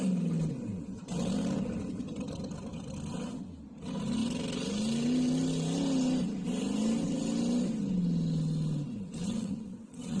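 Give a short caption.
1934 Ford rat rod's engine running loud through its exhaust.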